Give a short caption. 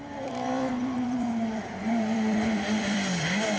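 Small racing hatchback's engine revving hard, its pitch rising and falling over and over as it is driven through the slalom's cone chicanes.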